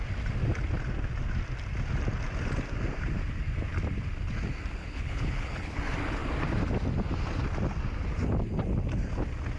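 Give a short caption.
Wind buffeting the microphone of a camera on a mountain bike riding downhill, a constant low rumble, with the hiss and rattle of tyres over loose dirt and gravel rising and falling underneath.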